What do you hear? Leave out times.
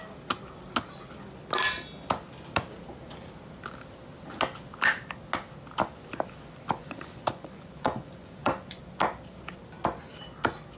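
Wooden pestle pounding fried green plantain in a wooden mortar (pilón).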